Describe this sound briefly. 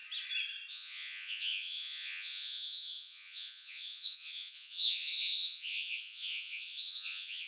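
Chorus of small songbirds chirping and trilling, rapid high twitters and short trills that overlap continuously and swell and fade in loudness.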